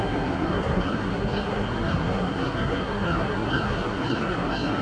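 A bird calling faintly and repeatedly, short falling notes a few times a second, over a steady low background hum.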